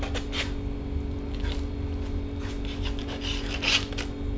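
Kitchen knife cutting through a firm slab of set Maggi noodles on aluminium foil: irregular rasping scrapes as the blade works through, the loudest about four seconds in.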